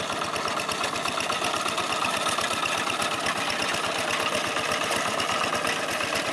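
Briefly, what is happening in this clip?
Old Kubota single-cylinder diesel engine on a two-wheel hand tractor, running steadily under load with a fast, even clatter as it pulls cage wheels through paddy mud.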